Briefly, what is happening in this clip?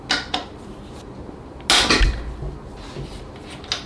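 Long-handled wrench working loose the Torx 55 plug on the front of a Volvo B5254T exhaust VVT unit: a few sharp metallic clicks and knocks.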